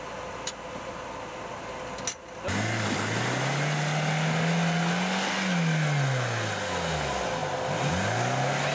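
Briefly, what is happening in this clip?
An engine idles steadily with a few sharp clicks.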